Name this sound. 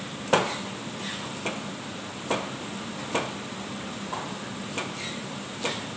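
knife chopping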